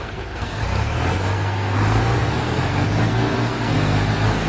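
Diesel tractor engines working hard under load, hauling a loaded trailer through deep mud. The steady engine note comes in about a second in and grows louder around two seconds in.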